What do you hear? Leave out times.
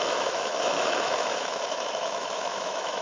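Several small OS model engines of a 1:10 Dornier Do X RC flying boat running together on the ground, a steady buzzing drone.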